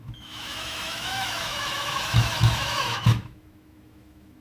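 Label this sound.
electric screwdriver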